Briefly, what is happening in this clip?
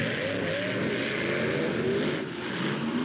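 Several demolition-derby mini trucks and SUVs with their engines revving up and down over one another, with a few sharp metal crashes as the vehicles ram each other.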